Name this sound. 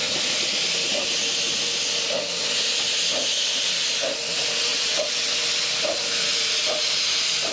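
steam locomotive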